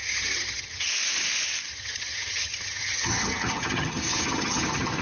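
A crackling hiss, loudest about a second in. About three seconds in, an engine starts suddenly and keeps running steadily, the power for a tractor-mounted chaff cutter.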